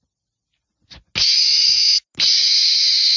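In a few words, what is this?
meerkat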